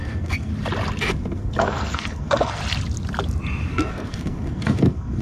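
Water splashing and knocks at a kayak as a hooked bass is brought alongside, in a series of short irregular strikes over a steady low rumble.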